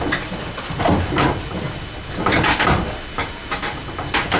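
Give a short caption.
Irregular soft knocks and rubbing of hands pressing and patting clay coils onto a wooden potter's wheel head, in several small clusters.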